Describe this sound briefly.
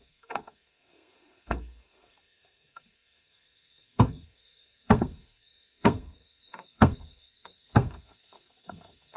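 Blows knocking a timber beam down into the joint at the top of a wooden post in a house frame. A few lighter taps come first.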